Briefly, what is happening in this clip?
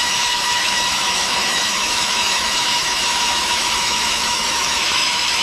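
Sawmill band saw running steadily while sawing hill meranti logs: a constant high whine over a steady hiss.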